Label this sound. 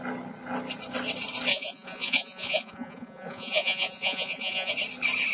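lathe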